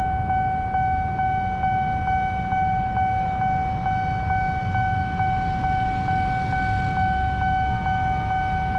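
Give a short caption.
Railway level-crossing warning alarm sounding one steady, unbroken high tone, over the low rumble of many motorcycle engines idling at the closed crossing.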